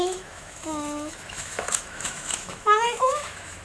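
A child's voice making a few short, high-pitched vocal sounds, with faint crinkling ticks of a thin plastic bag being handled between them.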